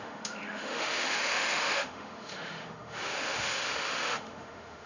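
Two long, even hisses, each about a second and a half, with a pause of about a second between them.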